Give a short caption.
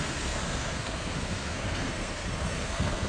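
Steady wind and water noise.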